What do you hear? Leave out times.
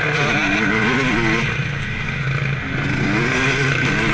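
Motocross bike engine heard close up from a helmet-mounted camera, revving up and down over and over as the rider opens and closes the throttle and shifts gears along a dirt track.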